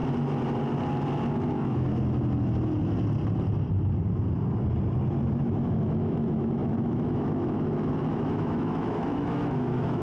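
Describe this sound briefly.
A pack of dirt-track stock cars racing together, several engines running hard at once. Their pitch rises and falls as the cars pass and go around the track, and the whole thing is very loud.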